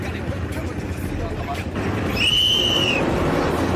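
Several ATV (quad bike) engines running with a steady low drone that grows louder about two seconds in. Midway, a high whistle-like tone rises and falls for under a second.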